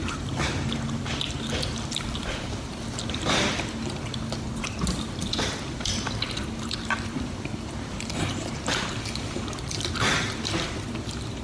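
A person chewing and biting pizza: faint, soft mouth sounds with scattered small clicks.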